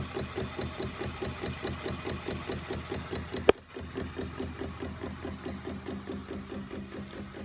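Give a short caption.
Homemade aluminium crank-and-linkage machine with a flywheel, driven by a small battery-powered electric motor, running with an even, rhythmic clatter of its moving arms and a steady hum underneath.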